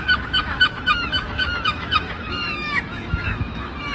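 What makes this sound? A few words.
waterbird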